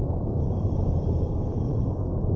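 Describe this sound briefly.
Underwater ambience: a steady low rumble of water.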